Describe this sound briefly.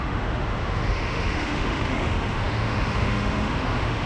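Steady city traffic noise: a low rumble under an even hiss.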